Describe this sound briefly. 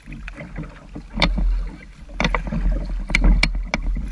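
Sun Dolphin Aruba 10 kayak being paddled.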